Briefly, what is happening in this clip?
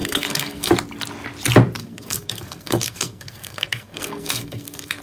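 Hands pressing, squeezing and kneading slime: a run of sticky pops and crackles, some in quick clusters.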